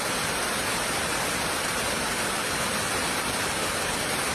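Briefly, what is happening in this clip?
Waterfall: a steady rush of falling water.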